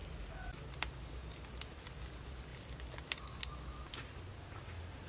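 Charcoal fire crackling under sausages grilling on a wire rack, with scattered sharp pops at irregular intervals, the loudest about three seconds in.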